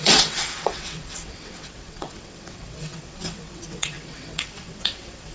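Kinetic sand being dropped and pressed into a plastic sand mould. There are two short rustling bursts at the start, then faint, scattered crumbly crackles as more sand is packed in.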